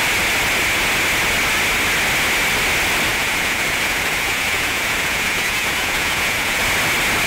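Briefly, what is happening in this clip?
Water pouring over a check dam: a loud, steady rushing of falling water close to the microphone, unchanging throughout.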